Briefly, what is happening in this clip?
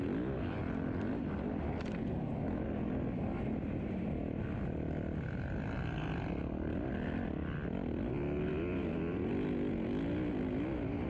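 Motocross dirt bike engine running hard under race load, heard from on board, its pitch rising and falling as the throttle opens and closes and the rider shifts.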